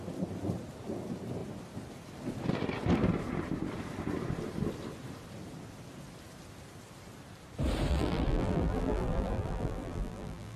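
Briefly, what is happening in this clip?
Steady rain with rolls of thunder.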